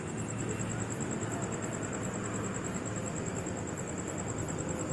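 Heavy-haul truck diesel engines running at low speed under load, a steady low drone as they move an oversized load on a multi-axle hydraulic trailer.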